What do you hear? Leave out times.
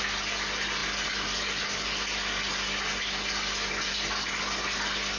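Aquarium water running and splashing steadily, as from a filter or pump return, with a steady low hum underneath.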